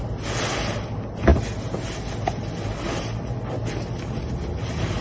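Large sponge being squeezed and wrung in a sink of thick soap suds: wet squishing of sponge and foam that swells with each squeeze, about every two seconds, with two short sharp clicks about one and a half and two and a half seconds in.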